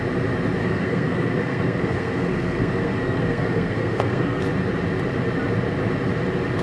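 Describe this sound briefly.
Steady hum of a PDQ ProTouch Tandem car wash running, its pumps and motors driving the spray and spinning brushes, muffled through the windshield of a waiting car.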